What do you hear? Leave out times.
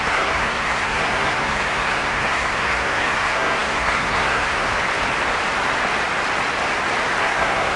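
Audience applauding.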